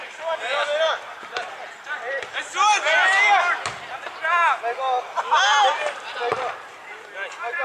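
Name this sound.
shouting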